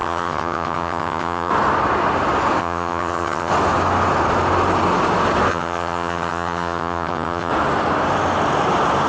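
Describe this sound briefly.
Steady road traffic noise from cars moving along a congested city street below.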